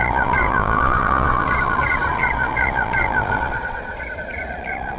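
Outdoor nature ambience of many small animals chirping rapidly and repeatedly, with a high buzzing that comes and goes every couple of seconds.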